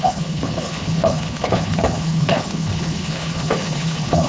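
Sliced onions sizzling in hot oil while a wooden spatula stirs them, knocking and scraping against the pan again and again. A steady low hum runs underneath.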